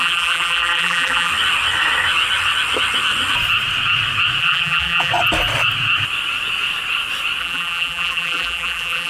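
A dense chorus of frogs, many calling at once in a steady, pulsing din. A few light clicks of utensils on metal dishes come through around the middle.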